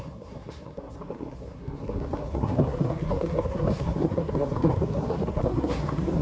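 Fish stew bubbling in a pan on the stove, a steady crackle of small bursting bubbles in the broth that grows louder about two seconds in.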